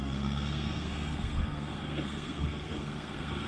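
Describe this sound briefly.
Kubota M6040SU tractor's diesel engine running steadily at a constant pitch while towing a trailer loaded with rice sacks.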